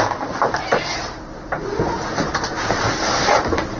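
A pet tabby cat making faint calls, mixed with light knocks and rustling.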